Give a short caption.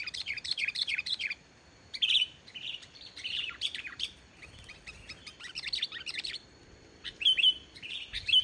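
Sooty-headed bulbul (kutilang) singing.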